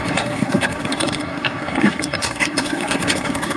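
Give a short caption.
Scattered metallic clicks and light knocks from an electric fan motor's metal housing and parts being handled, with a screwdriver tapping against them.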